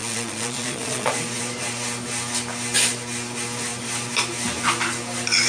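Metal fork clinking and scraping on a plate of noodles, with chewing sounds, in a few sharp clicks over a steady low hum.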